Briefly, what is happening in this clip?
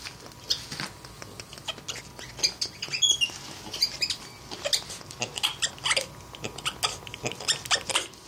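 Spider monkey scrambling about close by: irregular rustling and clicking from the wood-shaving bedding and cage.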